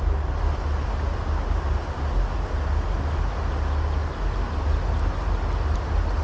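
Steady rush of a high, swollen stream, with wind rumbling and buffeting on the microphone.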